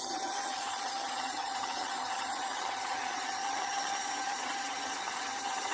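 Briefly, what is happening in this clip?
DeWalt cordless electric chainsaw running at full speed, cutting through a tree limb close to the trunk: a steady high motor-and-chain whine that holds one pitch throughout.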